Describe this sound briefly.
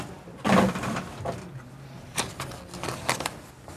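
Hands opening a trading-card box and sliding a red card sleeve out of it: irregular rubbing and scraping of cardboard and packaging, with a few light clicks.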